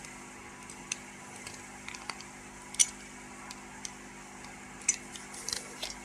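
Scattered light clicks and taps from an RKSB-104 dosimeter being handled and taken apart, about one every second or so, over a faint steady hum.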